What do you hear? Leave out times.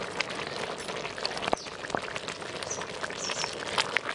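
Tamarind curry (puli kuzhambu) bubbling at a steady boil in a clay pot, with many small pops and splutters.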